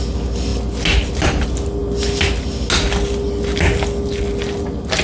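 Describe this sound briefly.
Kitchen utensil knocking against a pot of cooked potatoes, about eight sharp knocks at irregular spacing, while the potatoes and roasted garlic are worked in for mashing. A steady faint hum runs underneath.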